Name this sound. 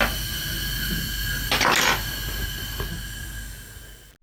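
voices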